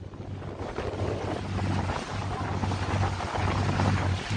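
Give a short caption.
Motorboat running at speed: water rushing and spraying along the hull and wind buffeting the microphone, over a low engine drone.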